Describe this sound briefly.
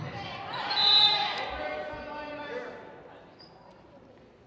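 Basketball bouncing on a hardwood gym floor, heard as a few sharp thumps, with voices shouting in the gym.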